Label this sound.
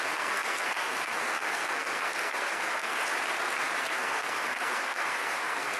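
applause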